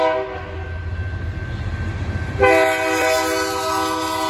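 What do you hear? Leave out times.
BNSF 5110, a GE Dash 9-44CW diesel-electric locomotive, sounding its multi-chime air horn for a grade crossing.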